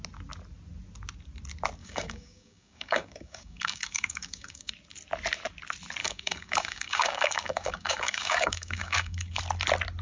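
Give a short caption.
Dove shea butter soap lather squeezed and worked between wet hands over a bowl of sudsy water.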